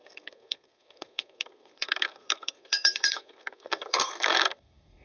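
Glass jar being handled: a run of light knocks and clinks of glass, with a couple of ringing clinks about two and a half seconds in and a short scrape near the end.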